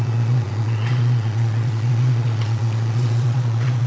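A steady low electrical-sounding hum that stays at one pitch and one level throughout, with a couple of faint clicks.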